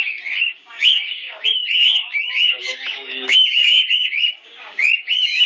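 Parrots chirping in an aviary: a quick, loud run of short rising-and-falling calls, several a second.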